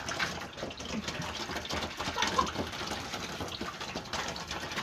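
Water gushing and splashing in a plastic drum, with small knocks and clicks scattered through it.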